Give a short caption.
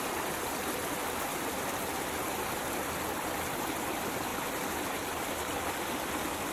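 Steady rush of running water feeding a garden pond.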